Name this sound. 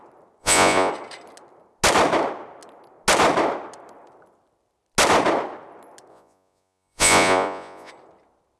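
pistol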